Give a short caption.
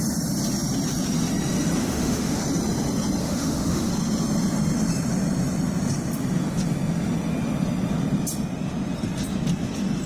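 SBB Re 421 electric locomotive and its passenger coaches running past close by.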